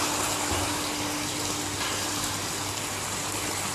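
Water jets from a pool fountain pouring steadily into a swimming pool, a continuous gushing, with a steady low hum underneath.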